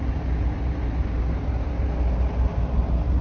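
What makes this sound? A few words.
ship engine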